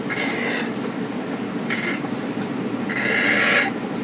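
Severe Macaw giving three hoarse, raspy bursts while mounting a plush toy monkey, a springtime mating display; the last burst, a little after three seconds in, is the longest and loudest.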